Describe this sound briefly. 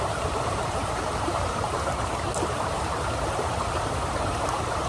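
Shallow creek water running over rocks in a steady, even rush. A few faint, sharp clicks are heard now and then.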